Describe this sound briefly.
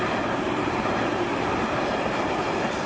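Container freight train running past at speed.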